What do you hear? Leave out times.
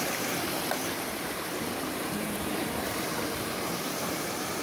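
Steady rush of a shallow stream flowing over rocks, with a few sharp taps of eggs being cracked on the rim of an enamel bowl.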